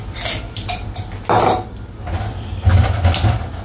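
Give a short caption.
Kitchen utensils and containers knocking and clattering on a counter.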